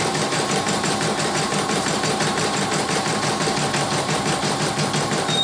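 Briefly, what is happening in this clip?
CNY E900 computerised embroidery machine stitching a design: a fast, even run of needle strokes as the hoop carriage moves the fabric.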